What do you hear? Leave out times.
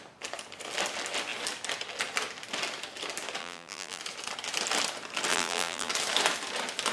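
A clear plastic packaging bag crinkling and rustling as it is handled and opened, in an irregular stream of crackles.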